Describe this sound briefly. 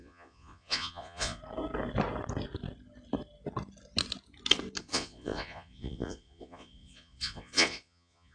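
Close-up mouth sounds of a person eating tender boiled chicken.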